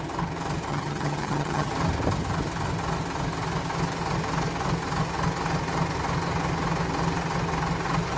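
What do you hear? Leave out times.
JCB backhoe loader's diesel engine idling steadily, with a few sharp knocks as wooden logs are dropped into its steel front bucket.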